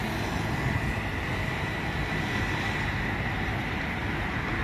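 Steady engine rumble from a distant airliner and passing road traffic, with a faint high whine coming in about one and a half seconds in.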